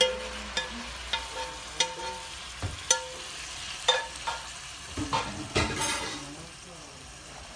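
A metal spoon clinking and scraping against a frying pan as tomato salsa is scraped out into a pot, about ten sharp ringing clinks, over a steady sizzle of goat meat frying in the pot.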